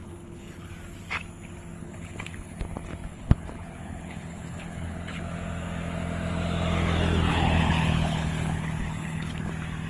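A motor vehicle passes on the road. Its engine and tyre noise builds over several seconds, is loudest about seven and a half seconds in, then fades. A single sharp click comes about three seconds in.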